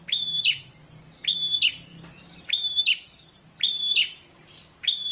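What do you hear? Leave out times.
Male ashy tailorbird, the bird-keepers' 'prenjak', singing.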